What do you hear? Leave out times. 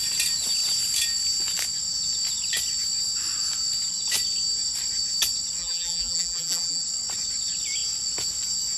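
Steady high-pitched insect chorus of two held tones.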